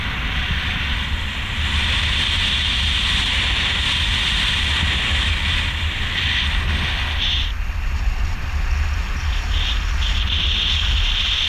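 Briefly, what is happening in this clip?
Wind buffeting the camera's microphone.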